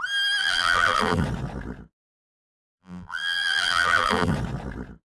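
Horse whinnying twice, the same call each time: a high held note that breaks into a wavering, falling whinny with a rough low end.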